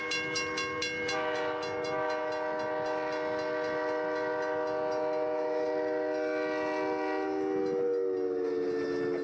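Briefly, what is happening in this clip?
Train horn on a railway snowplow train blowing one long, continuous chord as it approaches and passes.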